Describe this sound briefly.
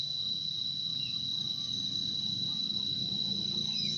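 Insects keeping up a steady, high-pitched drone, with scattered short chirps over it and a low, even rumble beneath.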